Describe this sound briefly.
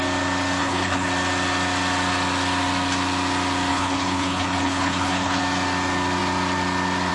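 1953 Detroit Diesel two-stroke engine running steadily at constant speed, driving a 1940s Corley circular sawmill through its belt and pulley, the saw turning over without cutting.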